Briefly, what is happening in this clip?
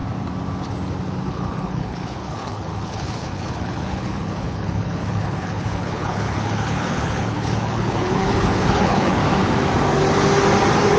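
Motorcycle engine idling with a steady low hum while road traffic passes alongside.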